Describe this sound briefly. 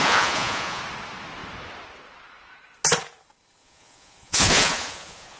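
TOW anti-tank missile launch: a sudden loud blast.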